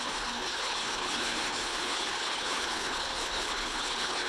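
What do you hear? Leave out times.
Lionel O-gauge electric model train running on its track: a steady whir of motor and wheels.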